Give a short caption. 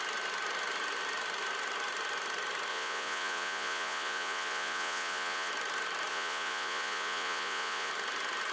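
8mm film projector running: a steady mechanical whir with a constant high-pitched tone, unchanging throughout.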